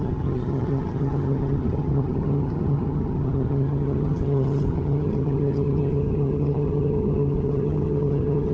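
A Vy electric passenger train running: a steady low rumble of the ride with a humming whine that rises slightly in pitch over the second half.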